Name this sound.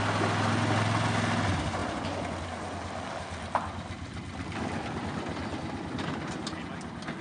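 ATV engine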